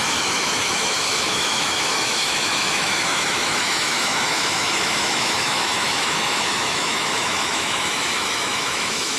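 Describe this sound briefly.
Shockwave jet truck's three Pratt & Whitney J34 jet engines running at full power with afterburners lit.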